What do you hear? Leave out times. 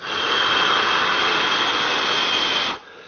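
A person slurping instant ramyeon noodles, with four long hissing slurps in a row.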